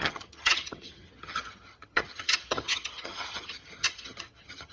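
Cardstock paper box being handled and pressed by hand: scattered short rustles, scrapes and light taps of card.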